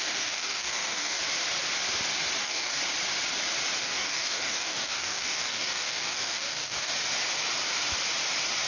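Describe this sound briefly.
Small waterfall cascading down a rock face in thin strands at low flow: a steady hiss and rush of falling water.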